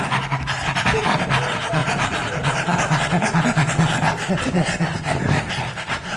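Actors imitating dogs, panting rapidly and breathily in a quick, even rhythm.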